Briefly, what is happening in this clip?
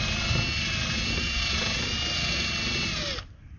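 Cordless drill boring a hole through a plastic car bumper.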